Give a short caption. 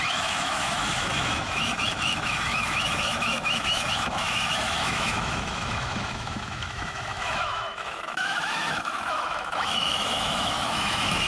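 An Arrma Mojave RC truck heard from on board as it drives over grass: the electric motor and drivetrain whine, rising and falling in pitch with the throttle, over a steady rumble from the tyres and chassis.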